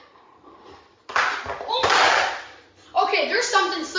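A sudden loud rushing noise starts about a second in and lasts over a second, then a child starts talking near the end.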